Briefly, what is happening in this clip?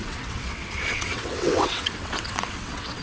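Indistinct low voices and scattered small clicks and rustles from a group of scouts standing in ranks on grass.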